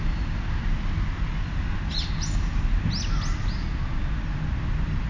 path, Shoseien, Kyoto - ...
garden sonority, steps, gravel path
Kyōto-fu, Japan, 31 October 2014